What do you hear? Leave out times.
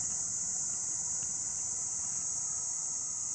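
A steady, high-pitched chorus of crickets at night.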